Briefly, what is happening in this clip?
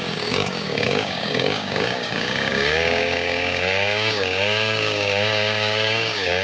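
Stihl 070 two-stroke chainsaw cutting through a felled mahogany log under load.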